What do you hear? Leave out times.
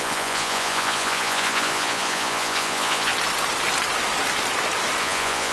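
Heavy rain falling steadily on a flooded street: a dense, even hiss sprinkled with sharp drop ticks.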